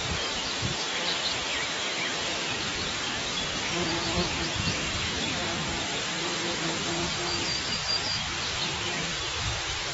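Summer meadow ambience: a steady hiss with faint, scattered bird chirps and a low buzz that comes and goes midway.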